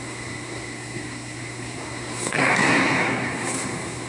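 A single sharp clash of broadsword blades about two and a half seconds in, ringing out and echoing for over a second in the hall.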